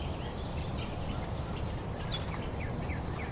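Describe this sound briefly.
Small birds chirping and calling in woodland over a steady low background hum of outdoor noise.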